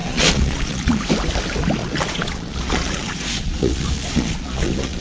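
Wet drift net being hauled hand over hand over a boat's side: water splashing and dripping off the mesh, with scattered small knocks and rustles as the net comes aboard.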